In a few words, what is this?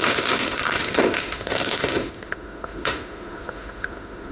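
plastic bag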